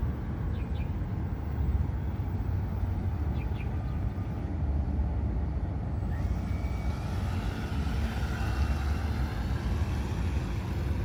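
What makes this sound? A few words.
model boat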